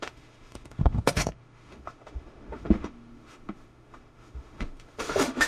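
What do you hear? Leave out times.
Scattered knocks and metal clinks of things being handled and set down on a metalworking bench.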